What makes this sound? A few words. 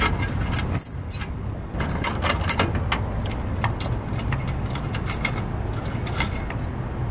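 screwdriver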